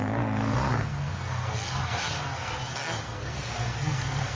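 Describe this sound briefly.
Husqvarna FC 450 motocross bike's single-cylinder four-stroke engine revving up and dropping off over and over, its pitch climbing under throttle and falling each time it shuts off, as the bike accelerates out of corners and over jumps.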